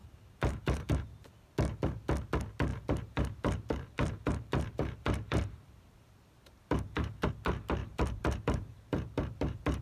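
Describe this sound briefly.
Rubber mallet pounding folded paper, with leaves and a fern inside, on a wooden table.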